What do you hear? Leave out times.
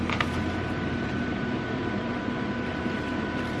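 Kitchen utensils tapping and clattering on dishes over a steady hum.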